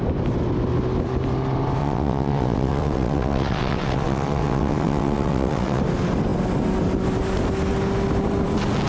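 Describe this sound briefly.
Kawasaki Ninja ZX-10R's inline-four engine running under way, its note climbing slowly and steadily, with a constant rush of wind noise on the microphone.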